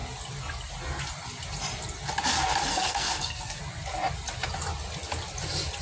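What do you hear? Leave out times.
Water splashing and sloshing as chopped banana heart is washed by hand in a plastic basin at a kitchen sink, with knocks of a bowl against the counter.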